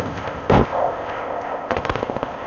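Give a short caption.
Fireworks.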